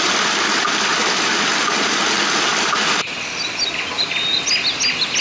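Stream water rushing around a bamboo water-powered pump, with a light click about once a second. About three seconds in it cuts to a quieter background with small birds chirping.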